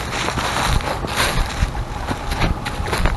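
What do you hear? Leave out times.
Footsteps walking through a thick layer of dry fallen leaves, a steady run of short rustles at walking pace.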